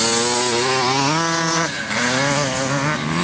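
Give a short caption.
Twin-shock motocross bikes racing through a corner, their engines revving up and dropping back again and again as riders pass one after another, with more bikes heard around the track.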